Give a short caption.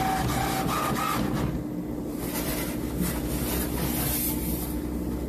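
All-in-one inkjet printer starting up for a test print.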